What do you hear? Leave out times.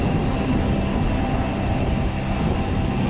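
Steady low rumble of a ride in motion, with a faint hum running through it.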